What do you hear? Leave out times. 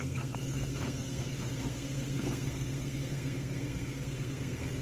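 Carbonated soda poured from a two-liter plastic bottle into a glass mug packed with ice: a steady fizzing stream over the ice.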